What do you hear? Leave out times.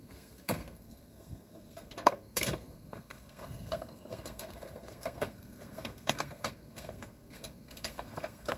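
Irregular clicks, taps and light rattles of plastic parts and wiring as they are handled and pushed into place inside the opened body of a Panasonic IH rice cooker.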